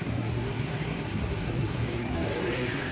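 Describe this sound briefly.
Steady road traffic, motorcycles and cars running past, as a continuous rumble.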